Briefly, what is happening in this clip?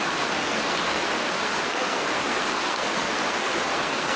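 Small rocky creek running over stones.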